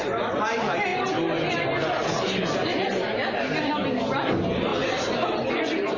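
Many people talking at once in a large room: a steady, indistinct hubbub of overlapping voices.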